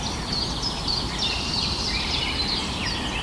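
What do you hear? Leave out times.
A busy chorus of many small birds chirping, with overlapping short calls that go on without a break.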